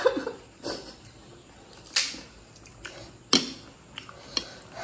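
Tabletop eating sounds: about five short sharp clicks and taps, from a metal spoon against the plate of potato filling and crisp puri shells being handled.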